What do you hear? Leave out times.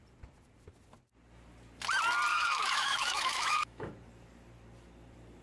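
Metal tongs and a metal baking tray clinking and knocking as freshly baked scones are lifted onto a wire cooling rack.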